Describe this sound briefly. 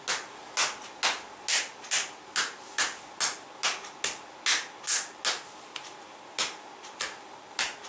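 Percussive back massage.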